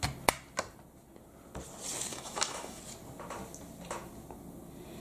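Plastic LEGO parts clicking as pieces are pressed together on a model tractor: three sharp clicks in the first second, then a brief rustle and a few quieter handling knocks.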